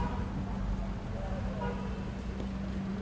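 Street traffic with a steady low engine hum, a car horn sounding briefly near the start, and faint voices about a second in.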